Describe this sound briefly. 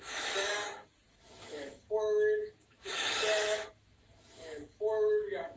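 A man's heavy breathing while straining through one-arm dumbbell kickbacks.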